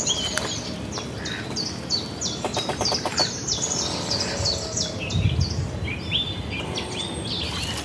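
Wild birds singing: a long run of short, high, quickly repeated chirps, with a few soft clicks about two and a half seconds in. The sound cuts off suddenly just before the end.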